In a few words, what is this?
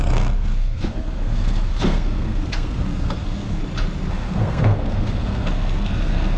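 traffic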